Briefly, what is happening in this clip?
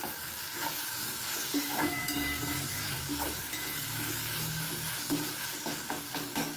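Onions, lentils and drumstick pulp sizzling in oil in a kadai as a spatula stirs and scrapes them, with repeated clicks of the spatula against the pan.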